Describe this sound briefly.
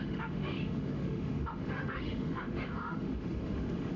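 Steady low cabin drone of a Boeing 737-800 taxiing, its CFM56 engines running, heard from inside the cabin. A voice keeps talking over it throughout.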